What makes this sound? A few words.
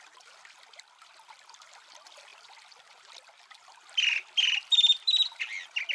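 mockingbird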